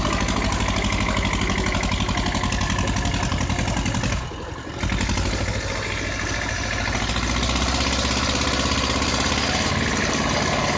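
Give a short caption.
Ursus C-330M tractor's two-cylinder diesel engine running hard at full throttle as it climbs a steep hill pulling a trailer.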